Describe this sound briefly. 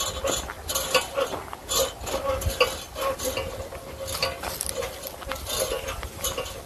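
Footsteps crunching irregularly through dry grass and dead leaves, with a faint steady tone underneath.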